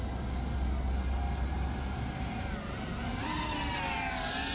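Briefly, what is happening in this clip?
Whine of a GEPRC CineLog35 cinewhoop's motors and propellers in flight, several pitches rising and falling together as the throttle is worked.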